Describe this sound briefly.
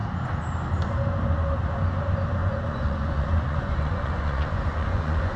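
A tram passing by.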